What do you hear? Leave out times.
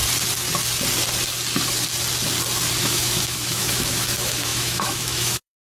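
Sliced onions frying in a pan with a steady sizzle, stirred with a wooden spatula, with a few sharp knocks of utensils against the pan.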